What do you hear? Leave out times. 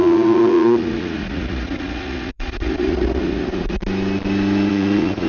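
Mazda MX-5 Miata RF's 2.0-litre four-cylinder revving under load on a chassis dyno, exhaling through a Goodwin Racing RoadsterSport SuperStreet axle-back exhaust with its baffle removed.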